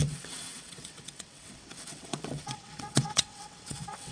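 LEGO Technic plastic pieces clicking and knocking as they are handled and fitted together, with a few sharper clicks in the second half.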